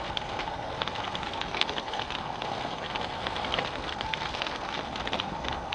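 Many bats fluttering and scrabbling against the clear plastic liner of a harp trap's catch bag: a dense, steady crackling patter of wings on plastic.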